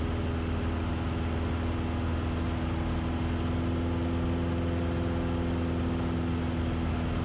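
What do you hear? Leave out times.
A 1966 Cessna 172's 180-horsepower piston engine and propeller drone steadily in flight, with power kept up for speed on final approach.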